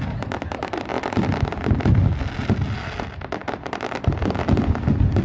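Fireworks and firecrackers going off in a dense barrage: a rapid, continuous run of overlapping cracks and bangs.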